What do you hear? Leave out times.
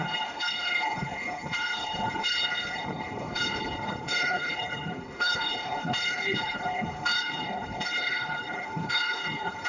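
Church bells ringing continuously, struck over and over in a steady rhythm, their several clanging tones sustaining between strikes.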